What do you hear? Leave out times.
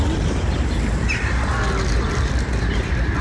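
Outdoor city street ambience: a steady low rumble of traffic with a few short bird calls.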